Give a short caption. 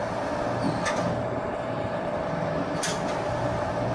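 Compress iUV-600s LED UV flatbed printer running a print job on a tumbler in its rotary jig.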